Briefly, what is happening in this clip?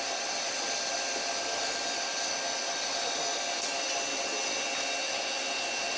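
Doosan CNC lathe running steadily, its spindle turning the workpiece in the chuck while the tool, fed in by the manual handwheel, cuts the outside diameter, with a steady whine of several high tones.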